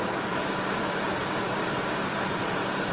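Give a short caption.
Spicy tteokbokki broth boiling hard in a wide pan, a steady bubbling hiss with a constant hum underneath.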